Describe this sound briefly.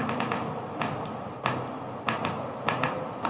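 About twenty quiet, sharp clicks of the small tactile push buttons on an i2C KC01 battery repair tool, pressed in quick irregular runs with a fingertip.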